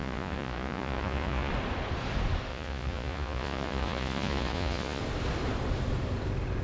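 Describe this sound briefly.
Ocean surf breaking and washing up onto a sandy beach, swelling and fading with each wave.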